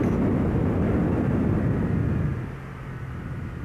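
Suzuki SFV650 Gladius V-twin motorcycle engine running under way, with wind and road noise; it gets clearly quieter about two and a half seconds in as the bike slows for a downhill switchback.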